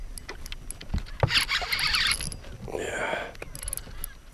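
A spinning fishing reel being cranked in bursts, its gears whirring as a lure is retrieved. A lower swish comes about three seconds in.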